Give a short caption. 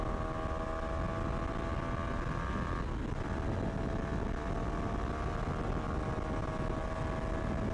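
CFMoto NK250's single-cylinder engine pulling on the road, its note rising slowly and dropping back a few times as at upshifts.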